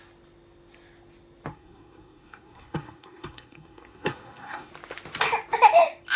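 A few light knocks on a plastic high-chair tray over a faint steady hum, then breathy laughter that breaks into loud laughing near the end.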